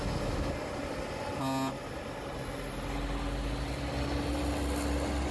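Heavy diesel engine running steadily, with one short horn toot a little under one and a half seconds in.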